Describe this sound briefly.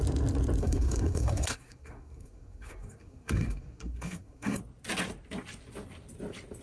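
Cast-iron wood stove being tended: metallic knocks and scrapes of the stove door and tools over a crackling wood fire.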